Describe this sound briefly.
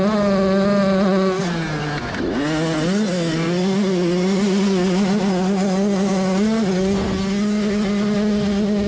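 Yamaha YZ125's 125 cc single-cylinder two-stroke engine running hard at high revs while riding a dirt trail.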